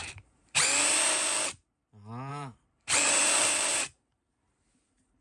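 DeWalt DCF887 20V XR impact driver spinning a DWACPRIR copper-pipe-cutter attachment with no pipe in it, so it runs freely without impacting: a softer short run at the start, then two full-speed bursts of about a second each at a steady pitch.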